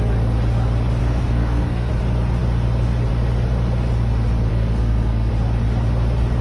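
Cessna 172's four-cylinder piston engine and propeller running, heard from inside the cockpit: a loud, even drone with a strong low hum that holds steady throughout.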